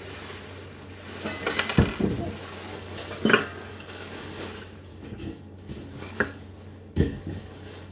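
Dishes and cutlery clinking and knocking as they are handled and set down: a run of clatters about one and a half seconds in, then single sharp knocks and clinks every second or two.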